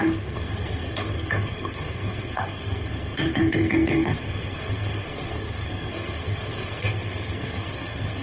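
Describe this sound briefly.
Wooden spatula scraping and knocking against the sides of a nonstick pot while stirring sautéing tomatoes and onions.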